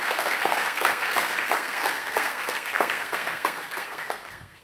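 Audience applauding: dense, steady clapping that thins out about four seconds in and ends with a few last separate claps.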